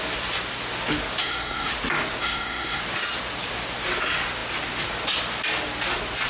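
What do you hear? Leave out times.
Scattered small clicks, taps and light clatter of tools and parts being handled on a workbench.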